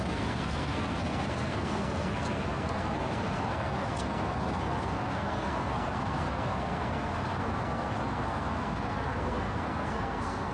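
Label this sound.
road traffic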